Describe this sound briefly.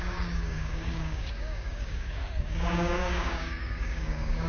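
WLtoys V933 RC helicopter buzzing in flight.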